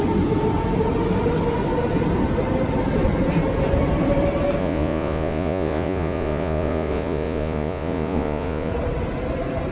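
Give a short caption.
Kawasaki–CRRC Sifang C151B metro train accelerating out of the station. Several tones rise in pitch as the traction motors speed up, over a steady rumble of wheels on rail that slowly fades as the train leaves.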